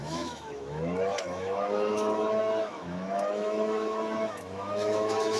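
Gas leaf blower's two-stroke engine being throttled up and down. Its pitch sags and climbs back about half a second in, then holds at high speed with brief dips about two and a half and four and a half seconds in.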